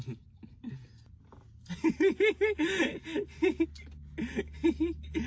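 A person laughing in a run of short, repeated bursts, starting about one and a half seconds in, over a steady low hum.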